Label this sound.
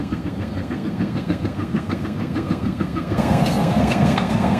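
steam locomotive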